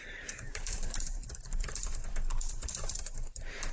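Typing on a computer keyboard: a quick, irregular run of key clicks, several a second.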